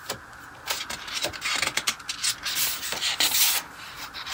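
A paper planner page being turned by hand: faint rustling and fingers sliding on paper, with a few light taps.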